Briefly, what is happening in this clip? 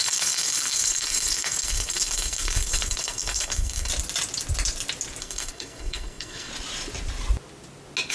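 Fish sizzling in a frying pan.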